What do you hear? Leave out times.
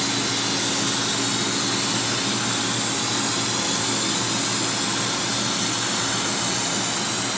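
LK Machinery TC-1200 vertical CNC drill-tap center running its program: a steady mechanical whine over a strong, even hum, with faint high tones that slowly rise and fall as the spindle and axes work.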